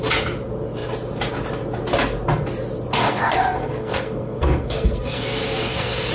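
Kitchen handling sounds: a few scattered knocks and clatters. About five seconds in, a steady hiss of water running from a tap starts suddenly.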